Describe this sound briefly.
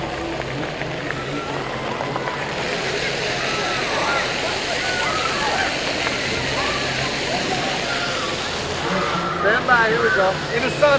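Jets of an interactive splash fountain spraying steadily, with children shouting and a crowd chattering among them.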